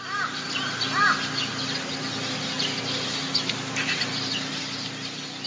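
Jungle ambience with birds calling: two short arched calls in the first second and a half, and many small high chirps scattered throughout, over a steady low hum.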